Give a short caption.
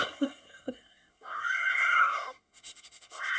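Cat yowling: three long, loud, drawn-out cries.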